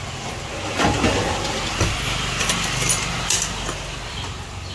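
An aluminium-framed glass cabinet drawer is pushed shut, with a knock about two seconds in and several small clicks, and the key hanging in its lock jangles. A steady low hum runs underneath.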